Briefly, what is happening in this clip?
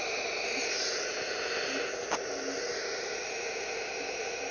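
Compressor nebulizer running steadily, a constant motor hum with a hiss of air through the tube and mask.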